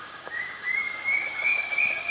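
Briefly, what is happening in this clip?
Forest birds calling.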